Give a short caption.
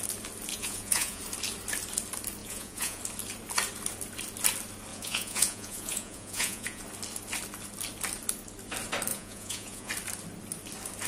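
Plastic-gloved hand mixing a soft, wet yeast starter dough in a bowl: faint, irregular squishing with crinkles from the plastic glove.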